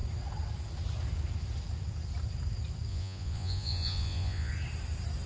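Outdoor background noise: a steady low rumble with a faint high insect-like hum, and a brief bird chirp about four seconds in.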